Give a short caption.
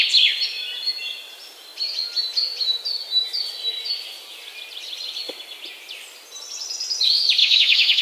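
Birds singing.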